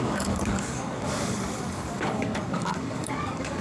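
A few light clicks and taps of metal test probes being handled and set against the opened phone's circuit board, over a steady background noise.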